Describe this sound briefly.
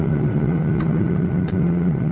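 Steady in-flight cabin noise of a Boeing 737-800 heard from a window seat over the wing: the rush of air and the drone of its CFM56-7B turbofan engines, with a constant low hum and a fainter high-pitched whine. The aircraft is descending, just after cabin preparation for landing.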